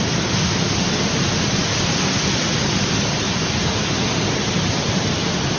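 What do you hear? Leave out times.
Steady rushing hiss of water spraying from the nozzle bars and churning in the bubble-wash tank of a ginger washing machine, over a low rumble from the machine.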